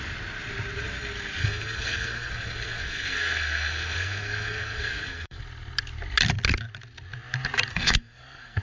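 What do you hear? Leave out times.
Snowmobile engine running at changing speeds, with wind noise on the microphone.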